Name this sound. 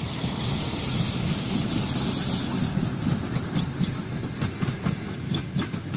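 passenger train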